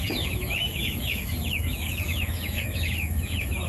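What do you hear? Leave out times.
Many chicks peeping together: a continuous chorus of short, high, downward-slurred peeps overlapping one another, over a low steady rumble.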